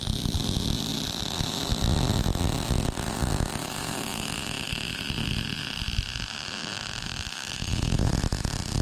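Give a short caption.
MIG welding arc from a Vulcan OmniPro 220 laying a vertical-down bead.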